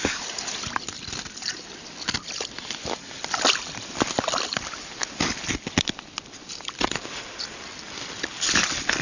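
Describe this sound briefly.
A hooked fish splashing and thrashing in a slush-filled ice-fishing hole as it is brought up by hand, with wet slushy sloshing and many sharp crackles and clicks of ice crystals.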